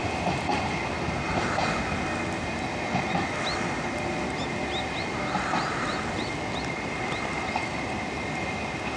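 Hokuriku Railroad 7700 series (ex-Keio 3000 series) electric train pulling away, its wheels clacking in quick pairs over rail joints and points, growing fainter toward the end as it recedes.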